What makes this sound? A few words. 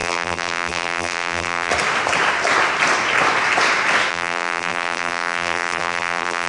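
applause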